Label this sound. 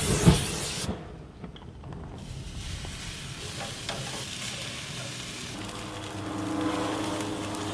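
grill sizzle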